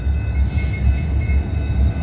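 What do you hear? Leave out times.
BNSF diesel freight train approaching, the low rumble of its locomotive engines growing louder.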